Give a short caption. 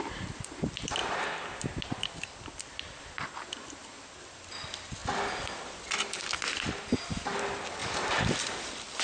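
Hand grease gun being pumped through its flexible hose into a lawnmower wheel hub.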